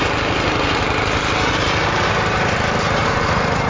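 Small petrol engines running steadily at an even speed: a quad bike bogged in a wet spot, together with the small engine on the fertiliser sower it pulls.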